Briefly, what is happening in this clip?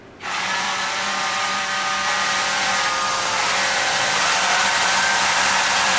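Motors of a homemade six-axis motion-control camera rig running as it drives the camera to its next position.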